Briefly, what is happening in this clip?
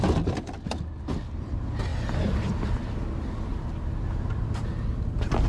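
Furniture being handled and loaded into a pickup truck bed: repeated knocks, bumps and scrapes of wood and cushions against the bed and each other, over a steady low rumble.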